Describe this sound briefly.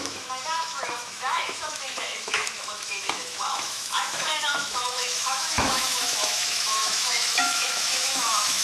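Sliced onions and tomato frying in a pan.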